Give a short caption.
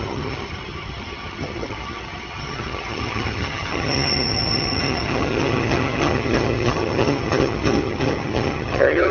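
Electric KRL commuter train approaching and pulling into the station, its motor whine falling in pitch as it slows and brakes.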